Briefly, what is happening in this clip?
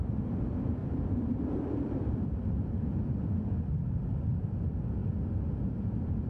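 Proto25 2.5-inch FPV drone in flight: a steady rush of wind over its onboard camera's microphone, with the motors' hum rising and falling in pitch a few times.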